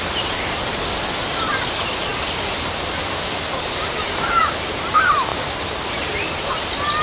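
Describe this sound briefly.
Several birds chirping and calling in short rising and falling notes over a faint steady outdoor hiss.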